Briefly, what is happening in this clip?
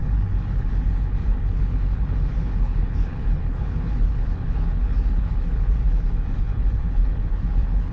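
Car driving along an unsealed bush track: a steady, loud low rumble of engine and tyres.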